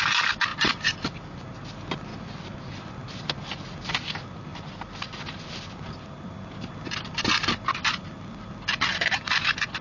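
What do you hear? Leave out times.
Small plastic model kit parts being handled and fitted together by hand over a paper instruction sheet. Scattered light clicks, with three bursts of rustling and scraping.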